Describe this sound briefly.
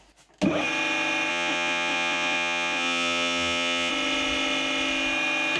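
Clicks as the red three-phase connector is plugged in.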